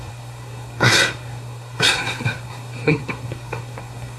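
A person coughs once about a second in, then makes a few softer throat sounds, with small clicks. A faint steady low hum runs underneath.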